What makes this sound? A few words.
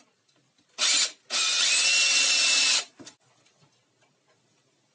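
wooden boards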